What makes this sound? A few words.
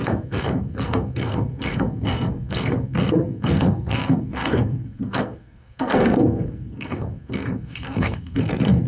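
ratchet wrench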